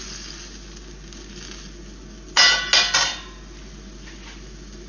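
Boiling water hissing faintly in a wok as a block of udon noodles goes in, fading in the first half-second; then three sharp metal clanks with a short ring a little past the middle, as the metal mesh strainer is set down in a small steel pan.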